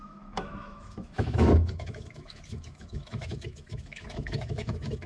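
A wooden stick stirring white paint thinned with acetone and hardener in a metal tin: a loud knock about one and a half seconds in, then a busy run of scraping, clicking and sloshing as the stick works the thick liquid against the tin's sides.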